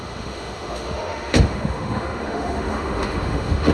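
Ford EcoSport's rear passenger door shut with a solid thump about one and a half seconds in, then a smaller click near the end as the tailgate latch is released.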